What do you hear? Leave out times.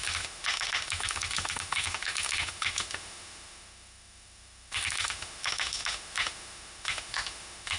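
Typing on a Leopold FC750R mechanical keyboard with Cherry MX Blue switches, its springs and stabilizers lubed: rapid runs of sharp keypress clicks, the clicky switch mechanism in every stroke. The runs break off in short pauses.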